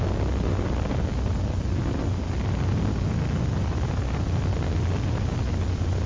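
Steady low rumble with hiss over it, unchanging throughout.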